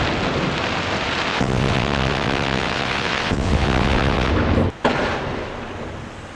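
Aerial firework shells bursting, with sharp bangs about every two seconds over a steady din of further bursts.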